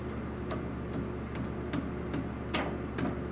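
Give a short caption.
Steady low hum of workshop background noise.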